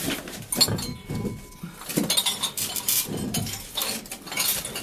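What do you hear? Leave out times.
Irregular knocks, clinks and clattering of objects being handled and moved about in a small room, with a voice at times.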